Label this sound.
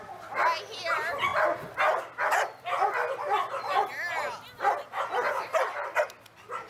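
dog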